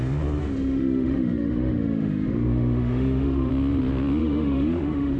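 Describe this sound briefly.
2019 Husqvarna FC350's 350 cc four-stroke single-cylinder engine pulling hard under throttle.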